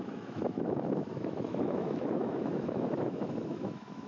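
Wind buffeting the microphone over the low propeller noise of a Pipistrel Alpha Electro electric aircraft taxiing on grass. A faint thin whine comes in near the end.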